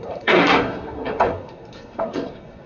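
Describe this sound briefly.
Clatter from a foosball table after a goal.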